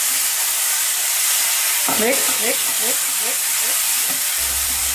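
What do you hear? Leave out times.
Soy sauce sizzling in a hot non-stick pan of shredded chicken, onion and capsicum as it is stirred with a silicone spatula: a steady frying hiss.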